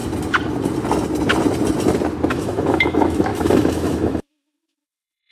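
Hotel luggage cart rolling over concrete: a steady rumble from the wheels, with the metal frame clinking three times. The rumble cuts off suddenly, and after a second of silence there is one sharp click with a short ring.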